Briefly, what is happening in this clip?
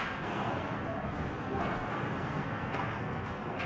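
Ice hockey play on the rink: skate blades scraping the ice and sticks clacking, heard as several short sharp scrapes and clacks over a steady rink noise.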